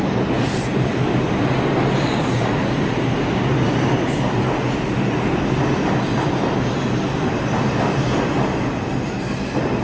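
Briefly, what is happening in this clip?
R142 subway train pulling into the station, its cars running past along the platform with a steady, loud noise of wheels on the rails.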